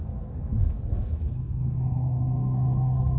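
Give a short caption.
Bus engine and road noise heard from inside the passenger cabin on a highway: a steady low rumble with the engine's pitch rising and falling as the bus changes speed. The sound changes abruptly a few times.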